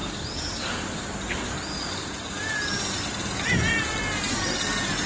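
Cats mating: drawn-out, wavering cat yowls, with the loudest, sharpest cry just under three and a half seconds in.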